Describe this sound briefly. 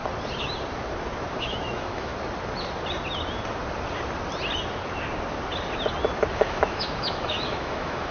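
Acorn woodpeckers.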